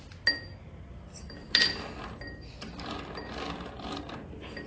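Two light metallic clinks with a short ring, about half a second and two seconds in, then faint scraping and rubbing of metal as a threaded metal workpiece is slid into the jaws of a three-jaw lathe chuck, with the lathe stopped.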